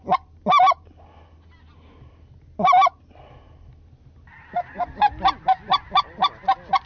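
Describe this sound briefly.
Goose call blown by mouth.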